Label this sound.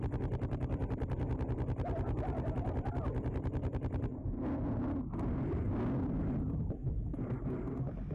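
paintball marker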